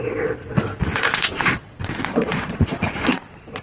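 Clear slime being stretched and pulled by hand, giving a run of small crackles and pops, densest in the middle.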